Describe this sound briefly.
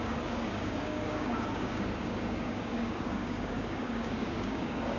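Raclette cheese under an electric grill, making a steady crackling hiss, with indistinct crowd chatter behind it.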